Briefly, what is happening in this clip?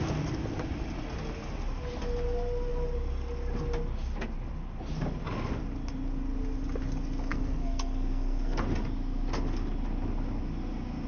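Side-loader garbage truck working: a deep, steady engine rumble with a few sharp clanks and bangs.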